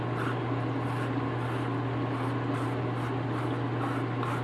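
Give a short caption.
Small kitchen knife scraping and cutting the peel off a plantain.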